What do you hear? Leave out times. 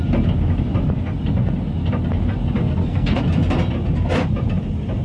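Andrew Barclay 0-6-0 saddle tank steam locomotive running along the line, heard from its cab: a steady low rumble and clatter of wheels and motion on the track.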